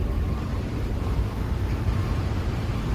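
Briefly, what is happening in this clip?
Steady low rumble of heavy road traffic, buses and trucks with engines running in a queue below.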